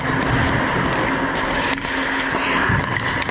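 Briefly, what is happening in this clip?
Ice hockey play: skate blades scraping and carving on the ice.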